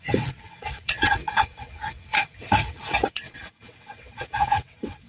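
Wooden rolling pin and round wooden rolling board knocking and clattering as puri dough is rolled out: a string of short, irregular knocks and clicks, the loudest about a second in.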